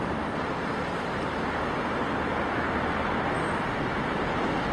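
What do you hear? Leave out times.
Class 66 diesel locomotive (EMD two-stroke V12) approaching at the head of a container freight train.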